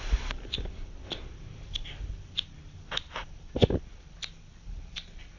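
A series of light clicks and taps from handling, about one every half second, with a louder knock about four seconds in.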